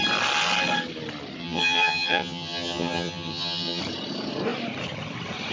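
A car horn sounds twice on one steady note: a blast about a second long, then a shorter, louder one about one and a half seconds in. Vehicle engines run underneath.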